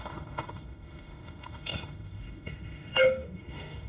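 A single sharp, ringing clink about three seconds in, as the compost scoop knocks against the terracotta flowerpot, with faint rustling and scraping of compost being scooped before it.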